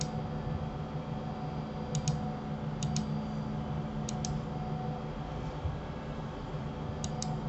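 Computer mouse clicking in short pairs, five times, as edges are selected on the screen, over a steady low hum in the room.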